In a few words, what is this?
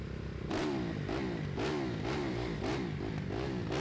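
dirt bike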